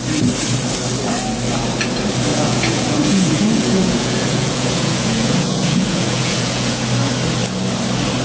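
Meat and vegetables sizzling steadily on a hot pierrade cooking stone, with a few short clicks as a fork lifts and turns a slice of meat on the stone.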